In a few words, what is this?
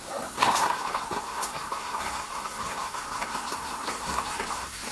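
steam engine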